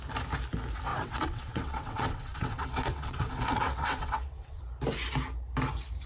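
Deco mesh rustling and crinkling in the hands as it is rolled up and pinched, in scattered soft crackles that get a little louder about three and a half seconds in.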